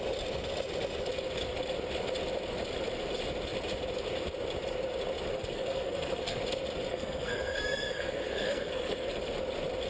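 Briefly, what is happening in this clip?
Class 33 2-10-0 steam locomotive running along the line, heard from beside its body: a loud, steady rush of running gear, wheels on rail and wind.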